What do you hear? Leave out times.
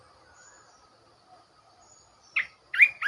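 A bulbul.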